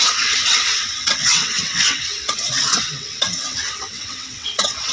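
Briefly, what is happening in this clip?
A metal spatula stirs and scrapes chicken and potatoes in thick masala in a metal kadai, with the sizzle of frying.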